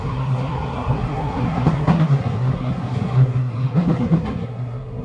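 Inside a Kawasaki Nippon Sharyo C751B metro car running at speed: a steady low hum from the traction motors with wheel-on-rail noise. From about two seconds in, a train passing close by on the next track makes it louder and rougher, and it eases near the end.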